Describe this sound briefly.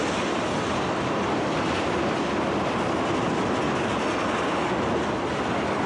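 Freight train of tank cars rolling past close by, a steady, loud rumble and clatter of steel wheels on rail.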